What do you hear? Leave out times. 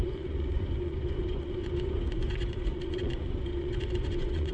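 Wind rumbling on the microphone during a bicycle ride along a road, over a steady mid-pitched hum.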